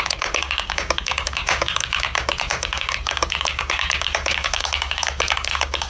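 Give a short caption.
Typing on a 60% mechanical keyboard with lubed KTT Macaron Blue tactile switches, cherry-profile keycaps and case and plate foam in an aluminium tofu-style case.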